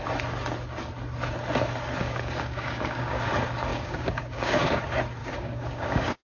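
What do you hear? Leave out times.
Zipper on a canvas pouch being worked, with fabric rustling and scraping as a folded backpack is pulled out and handled.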